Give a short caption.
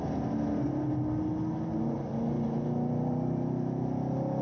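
2017 Camaro ZL1's supercharged 6.2-litre V8, heard from inside the cabin, running hard at high revs on track.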